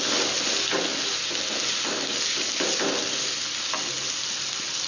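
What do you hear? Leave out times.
Sliced onions sizzling in hot coconut oil in a clay pot, with a run of knocks and scrapes as they are tipped in and stirred.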